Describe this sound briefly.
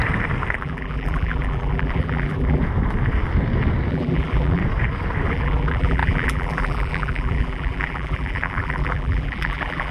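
Mountain bike rolling fast downhill over a loose gravel road: steady wind buffeting the microphone, with the tyres crunching on the gravel and the bike rattling in a constant stream of small clicks.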